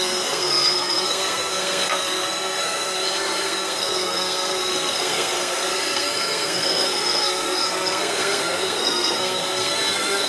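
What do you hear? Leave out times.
Multirotor drone hovering: its electric motors and propellers make a steady whine, the pitch drifting gently up and down as the altitude hold makes its corrections.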